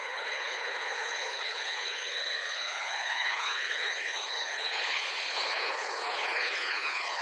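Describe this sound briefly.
F-16 fighter jets taxiing, their jet engines giving a steady high whine over a rushing noise.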